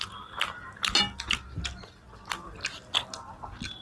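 Close-up eating sounds: chewing and mouth clicks from people eating rice and chicken curry by hand, an irregular string of short, sharp clicks, the loudest about a second in.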